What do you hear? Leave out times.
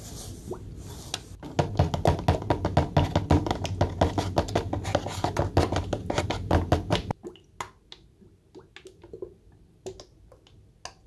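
Hands handling paper cut-outs.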